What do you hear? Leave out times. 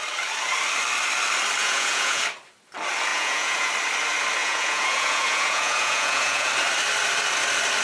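Makita cordless drill running under load as its bit bores into a wooden board.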